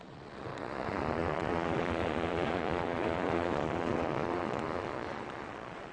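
A wave breaking and washing up a shingle beach: a rushing hiss that swells over about a second, holds for a few seconds and slowly fades away. A single sharp click comes just before it.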